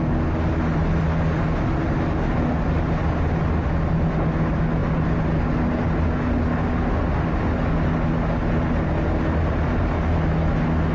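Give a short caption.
Container ship engine-room machinery running: a loud, steady mechanical din with a low hum that strengthens and fades at times.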